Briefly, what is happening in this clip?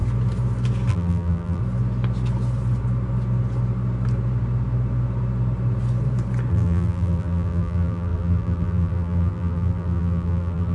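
A steady low room hum with a faint high whine over it, unchanging throughout, with a few soft rustles and clicks of paper flyers and cards being handled.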